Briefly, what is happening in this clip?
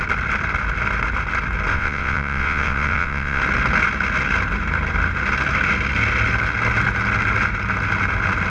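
Snowmobile engine idling steadily.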